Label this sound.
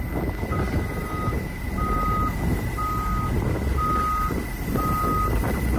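reversing alarm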